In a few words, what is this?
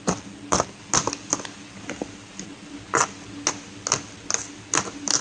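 tapping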